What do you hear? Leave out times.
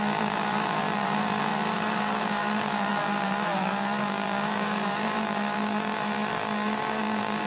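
Chainsaws with carving bars running steadily together, cutting wood. The engine pitch dips and recovers a few times as the saws load up in the cut.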